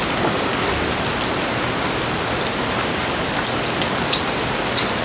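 Several kittens eating together from one dish: scattered small clicks of chewing against a steady hiss, the sharpest click about a third of half a second in.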